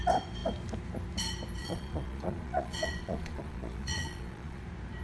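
Labrador Retriever puppies whimpering and squeaking while hungry for a feed. About four short high-pitched squeals come roughly once a second among soft whines and grunts.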